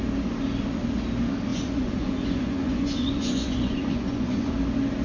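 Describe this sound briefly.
Steady low indoor hum of store equipment.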